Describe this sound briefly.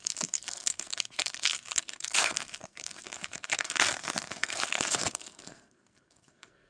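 Foil trading-card pack wrappers being torn open and crinkled, in two long crackling bouts.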